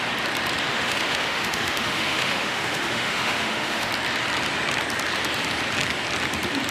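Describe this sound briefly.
Model intermodal freight train's cars rolling past on the layout track: a steady, dense clatter of small metal wheels on rail.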